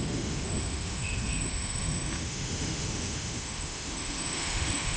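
Tricopter's three electric motors and propellers buzzing steadily in flight, with a thin high whine.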